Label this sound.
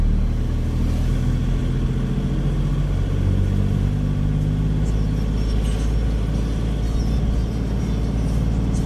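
vehicle engine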